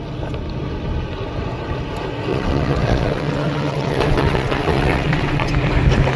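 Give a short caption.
Nissan Xterra's engine running at low revs as it crawls over sandstone.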